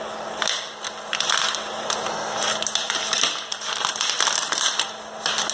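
Plastic courier mailer bag crinkling and tearing as it is pulled open by hand, in a series of sharp, irregular crackles over a low steady hum.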